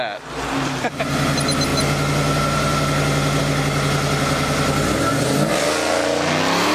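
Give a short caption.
Ford Mustang Cobra's V8 revving up and down.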